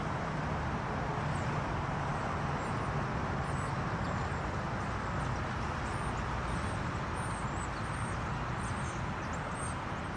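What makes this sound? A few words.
car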